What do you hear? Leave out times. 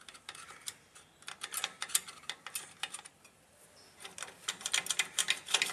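Metal hand tools and drum-brake parts being worked by hand.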